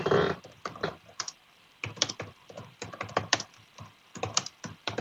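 Typing on a computer keyboard: a run of irregular key clicks, after a short burst of noise at the start.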